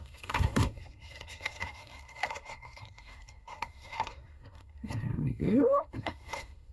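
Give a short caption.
Small scissors snipping into cardstock in short, separate cuts, with the crackle of the card being handled between cuts.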